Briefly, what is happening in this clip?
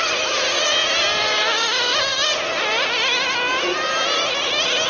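Several nitro-powered RC sedans' small two-stroke glow engines buzzing at high revs, overlapping, their pitch rising and falling again and again as the cars accelerate and brake around the circuit.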